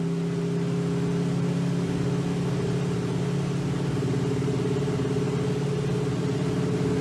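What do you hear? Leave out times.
Aprilia RSV4 V4 engine through an Akrapovic exhaust running on a motorcycle dynamometer.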